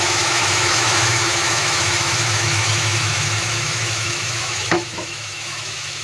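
Hot water poured into a kadai of teasel gourd and potato frying in hot oil, with a steady sizzle and bubbling as the water hits the oil. A short knock comes about four and a half seconds in, after which the sizzle is quieter.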